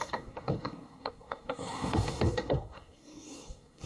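Irregular light clicks and knocks of small parts being handled and fitted on a Vespa smallframe engine casing during assembly, loudest in a cluster about two seconds in.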